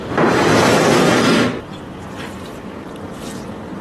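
A brief wet sound, lasting just over a second, of cooked zucchini and green lentils in their juice being moved out of the pan. It starts about half a second in.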